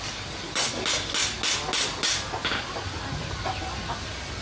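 A hen clucking: about six short, sharp clucks in quick succession, starting about a second in, then one fainter cluck.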